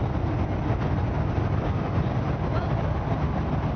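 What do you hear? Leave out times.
Steady running noise of an MTR East Rail Line Hyundai Rotem electric train at speed, heard from inside the passenger car. It is a continuous, mostly low-pitched noise that stays even throughout.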